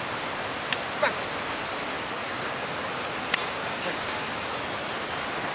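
Steady rushing of a nearby mountain stream. A short falling call cuts through about a second in, and a sharp click a little past halfway.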